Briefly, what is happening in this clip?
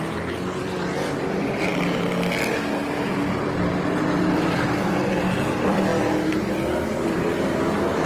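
Super trucks (stock-car-style race trucks) racing on a paved oval track, their engines running hard. The engine note swells and fades with a shifting pitch as trucks pass close by, several times over.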